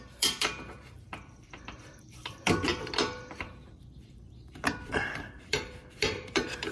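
Pliers working a spring hose clamp onto a tractor hydraulic hose: irregular sharp metallic clicks and scrapes as the jaws grip, slip and reset on the clamp, some clicks ringing briefly.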